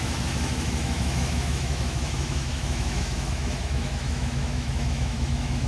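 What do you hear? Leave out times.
1976 Ford Bronco's fuel-injected V8 idling steadily, still warming up after a cold start.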